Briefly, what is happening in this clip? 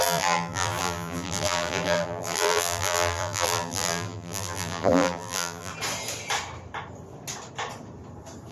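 Bundles of insulated electrical wire being handled and pulled, the cables rustling and scraping against each other in irregular bursts.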